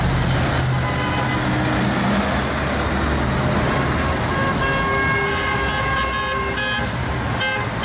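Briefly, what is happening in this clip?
Heavy highway traffic passing below, a steady wash of tyre and engine noise, with vehicle horns honking.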